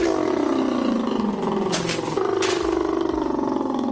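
A single loud, drawn-out, rough-edged yell that slides slowly down in pitch and holds without a break, with two short sharp smacks about two seconds in.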